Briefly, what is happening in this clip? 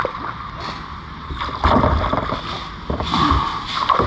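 A hooked peacock bass being fought to a kayak: water splashing and sloshing as the fish thrashes near the surface, with irregular knocks and clicks throughout.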